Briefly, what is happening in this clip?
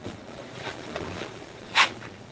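An old man's short grunting exhale, falling in pitch.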